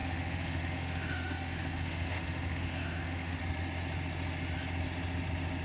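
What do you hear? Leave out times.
Farm tractor diesel engine running steadily at a constant speed while it drives the hydraulic tipper lifting the loaded trolley bed to dump earth.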